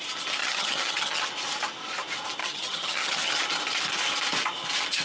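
Battery-powered 'Catch Me If You Can 2' cat toy running: a small motor whirring under a steady run of quick clicks and taps from the wand sweeping around beneath its fabric cover.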